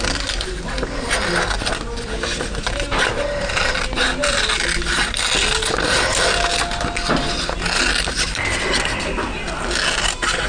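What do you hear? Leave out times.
Small craft scissors snipping paper in many short, irregular cuts, fussy-cutting around a printed leaf and flower.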